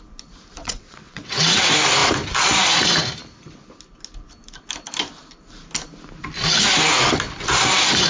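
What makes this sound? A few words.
knitting machine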